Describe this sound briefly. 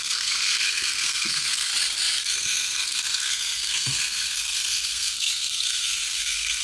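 Battery-powered Tomy toy train engines running along plastic track: a steady, high whirr and rattle of their small motors and gears.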